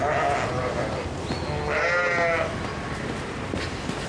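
Sheep bleating twice: a short call near the start, then a longer, louder bleat about two seconds in.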